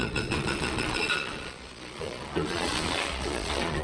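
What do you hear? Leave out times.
Excavator's diesel engine running as its arm breaks into a concrete building, with debris crumbling and falling.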